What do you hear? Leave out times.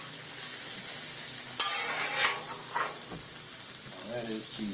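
Chicken and melted cheese sizzling on a hot steel flat-top griddle, a steady hiss.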